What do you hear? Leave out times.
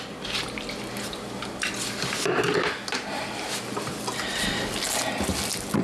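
Silicone spatula stirring and scraping stiff candy dough of butter, cream cheese and powdered sugar in a glass mixing bowl, a squishy, sticky sound, with scattered clicks and knocks of kitchen handling.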